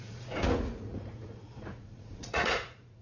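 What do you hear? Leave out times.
Cast-iron skillet and ceramic plate clattering as biscuits are turned out of the pan onto the plate.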